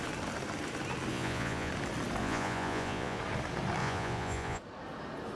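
Busy city ambience: a steady wash of traffic noise with people talking in the background, dropping suddenly to a quieter, duller hum about five seconds in.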